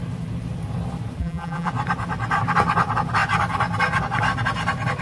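Glue stick rubbed quickly back and forth over paper, a scratchy, faintly squeaky rubbing that starts about one and a half seconds in and keeps going.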